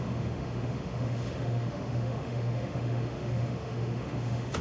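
A hose-fed industrial steam iron presses fabric on a pressing table, over a low machine hum that pulses on and off about twice a second. A brief sharp sound comes near the end.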